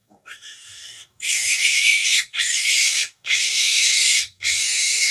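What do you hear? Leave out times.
Piglet squealing in a string of long, loud, high-pitched screams while it is held and injected in the neck with a vitamin B-complex shot.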